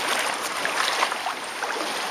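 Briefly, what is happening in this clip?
Seawater sloshing and lapping right at the microphone of a camera held at the water's surface, with close gurgles and small splashes.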